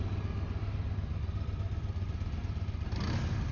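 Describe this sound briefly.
2013 Victory Boardwalk's air/oil-cooled V-twin idling steadily, the throttle blipped for four short revs in two pairs.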